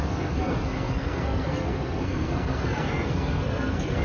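Steady low rumble of a Radiator Springs Racers ride car creeping forward through the loading station, with indistinct voices.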